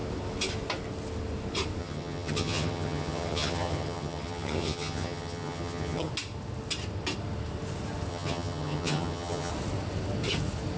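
Metal spatula scraping and clanking irregularly against a giant pan as a large batch of goat fried rice is stir-fried, over a steady low background hiss.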